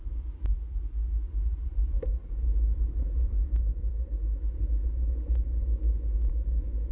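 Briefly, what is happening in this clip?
Wind rumbling on an action camera's microphone while cycling, a constant low, buffeting rumble, with scattered sharp clicks throughout.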